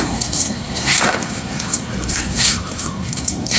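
A hand kneading and mixing a crumbly dough of mashed potato, semolina and egg on a plastic tray: irregular soft pressing and rubbing strokes, several a second.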